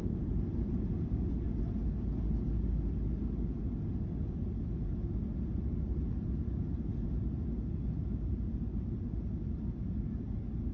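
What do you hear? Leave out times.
Cabin rumble of a Boeing 737-900ER on landing, from its engines and the rush of air and runway.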